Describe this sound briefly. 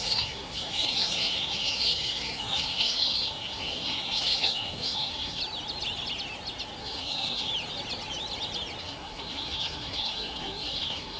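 A flock of white-faced whistling ducks calling constantly: many short, high, overlapping whistles making a steady chatter.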